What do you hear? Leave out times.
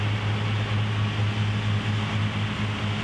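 Claas Cougar 1400 self-propelled mower running steadily under load while mowing grass.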